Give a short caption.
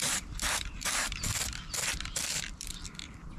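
Aerosol spray-paint can being shaken, its mixing ball rattling in quick clicks.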